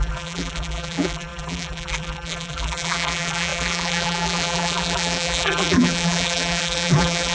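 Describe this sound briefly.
Fresh tomato pulp being pressed through a plastic colander into the hot pot of okra and meat.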